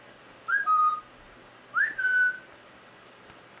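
Congo African grey parrot whistling twice: each whistle is a quick upward slur into a held clear note, the second a little higher and longer than the first.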